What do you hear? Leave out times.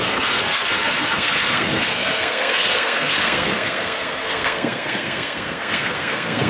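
A train rolling past: a steady rushing noise of a locomotive and its wagons running on the rails.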